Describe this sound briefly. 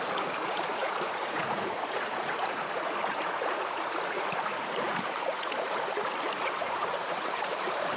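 Steady rush of a shallow spring creek's water flowing past the bank.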